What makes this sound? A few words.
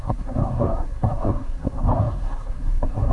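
water lapping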